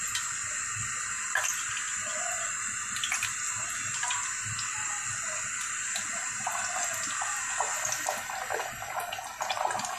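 Luchi (rolled maida dough) deep-frying in hot oil: a steady sizzle with scattered crackles. The crackling gets busier and louder about nine and a half seconds in.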